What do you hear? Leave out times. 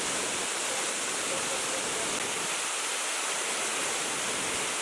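Steady rushing roar of a waterfall, water dropping about 15 metres onto rocks and spilling over boulders.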